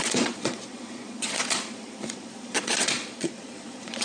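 Handling noise: scattered light clicks and knocks, about eight of them, as things are moved about on a stone countertop.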